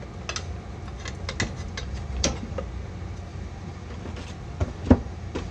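Light, irregular ticks and clicks over a low steady hum, with a sharper knock about four and a half seconds in.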